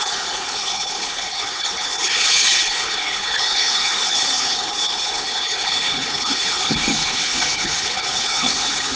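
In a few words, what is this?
steam locomotive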